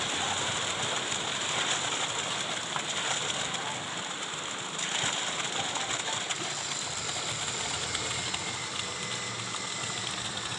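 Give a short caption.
Concrete mixer truck's diesel engine running while it discharges, with wet concrete sliding down a long chute in a steady rushing, rain-like noise.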